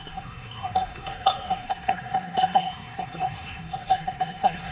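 Bells on grazing water buffalo clinking at an uneven rate, several knocks a second, at two slightly different pitches, over a faint steady background hum.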